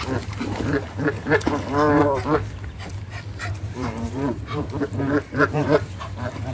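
Canada geese calling while they feed: several low, drawn-out calls of about half a second each, the loudest about one and a half seconds in, with short clicks between them.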